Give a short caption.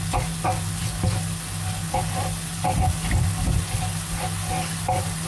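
Wooden spatula stirring ground meat as it fries in a ceramic nonstick pan: irregular scrapes and taps against the pan.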